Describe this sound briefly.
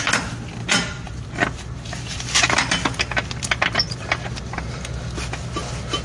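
Scattered metallic clinks and knocks of a steel pry bar levering the rear shock absorber's mount into line, in small clusters at irregular intervals, over a steady low hum.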